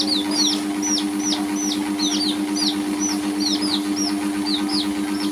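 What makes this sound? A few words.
chick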